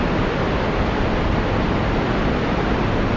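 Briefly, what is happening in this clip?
Niagara Falls' plunging water making a steady, unbroken rush of noise.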